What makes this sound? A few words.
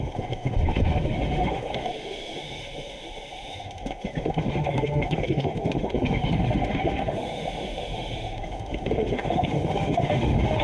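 water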